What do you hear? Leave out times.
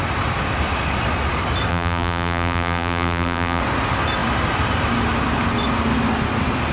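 Steady low rumble of a distant diesel-hauled freight train mixed with road traffic and wind on the microphone.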